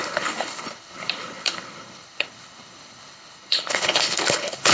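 A Blu-ray steelbook case being handled and turned over in the hands: faint rustling and a few light clicks, then livelier clicks and rustling in the last second and a half, ending in one sharper knock.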